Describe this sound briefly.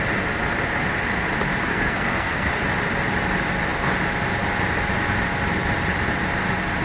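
Kawasaki C151 metro train standing at the platform, its onboard equipment giving a steady hum with a few faint held tones.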